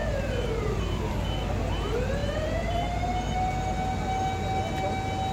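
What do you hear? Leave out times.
Fire truck siren wailing.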